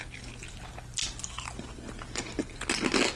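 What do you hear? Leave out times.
Close-miked chewing of a club sub sandwich and crunchy chips.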